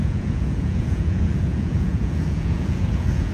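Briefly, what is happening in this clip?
Freight train rolling slowly past, a steady low rumble with no sudden knocks or horn.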